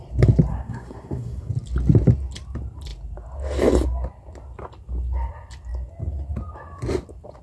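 A person eating fish curry and rice by hand close to the microphone: irregular wet chewing and mouth clicks, with a few louder mouth sounds spaced a second or two apart.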